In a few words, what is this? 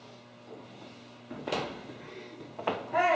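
voice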